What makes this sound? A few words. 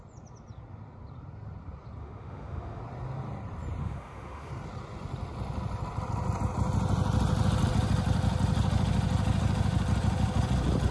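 motorcycle engine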